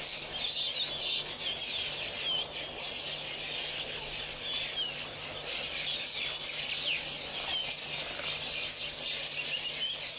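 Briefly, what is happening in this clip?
Outdoor bush ambience: many birds chirping and calling over a steady hiss.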